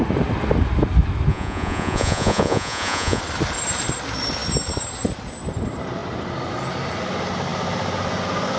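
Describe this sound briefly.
Aerial ladder fire truck running on the road as it drives by, its heavy engine and road noise loudest early on.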